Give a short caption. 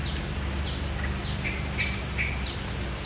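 A steady high insect drone.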